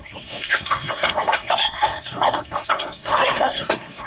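A flock of Egyptian Fayoumi chickens clucking, with many short calls overlapping and the loudest near the middle and about three and a half seconds in. This is the 'kor kor' calling the keeper describes as a sign that the hens are ready to start laying.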